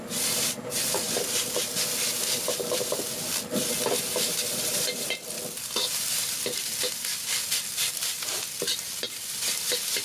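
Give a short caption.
Fried rice sizzling in a hot wok while a metal ladle stirs and scrapes it, with frequent quick clicks and scrapes of the ladle against the wok over a steady frying hiss.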